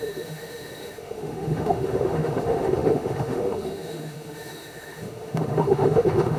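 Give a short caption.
Scuba breathing through a regulator underwater: a short hiss on each inhale.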